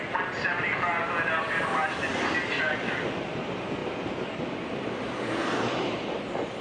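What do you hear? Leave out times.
A Metro-North commuter train moving out along the platform.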